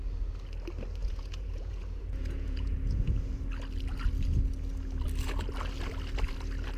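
Water splashing and sloshing in the shallows of a lake edge as trout are handled on a stringer, with a cluster of splashes in the second half. Wind rumbles on the microphone throughout.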